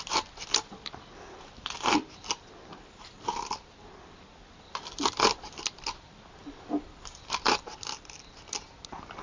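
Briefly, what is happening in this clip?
Fresh bharangi leaves being chopped: irregular crisp crunching cuts that come in quick clusters with short pauses between them.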